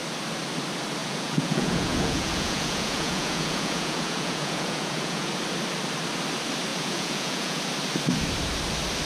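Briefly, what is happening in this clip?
Steady outdoor hiss of wind and rustling leaves.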